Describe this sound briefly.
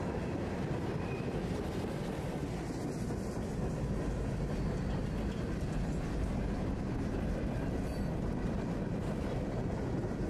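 CSX freight train's cars rolling past, a steady loud rumble of wheels on rail.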